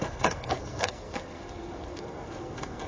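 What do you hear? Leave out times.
Beaver gnawing on a felled tree trunk: a quick run of sharp, crunching clicks as its teeth bite into the wood.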